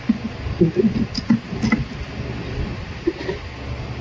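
A few light clicks and taps as a smartphone is handled and set into a folding desktop phone stand, over faint low handling noise.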